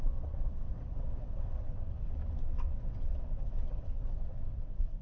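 Steady low rumble inside the cab of a Toyota Tundra pickup driving on a gravel road, with a single light click about two and a half seconds in.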